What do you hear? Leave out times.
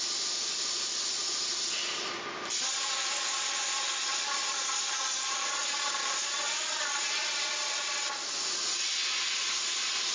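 Plasma torch of a CNC tube processor cutting square steel tube.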